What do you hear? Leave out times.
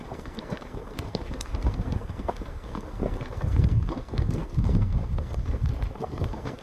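Horses walking on a dirt trail, their hoofbeats a loose, steady clip-clop.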